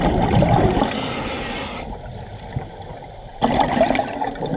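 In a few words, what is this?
scuba bubbles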